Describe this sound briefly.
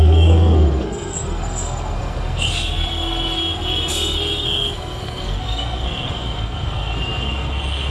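Dense, slow-moving city traffic heard from inside the flow: a steady low rumble of engines and tyres.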